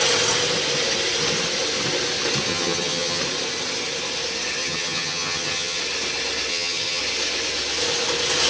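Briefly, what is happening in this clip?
Boss 302 V8 in a 1976 Ford F100 pickup running while the truck drives, heard from inside the cab.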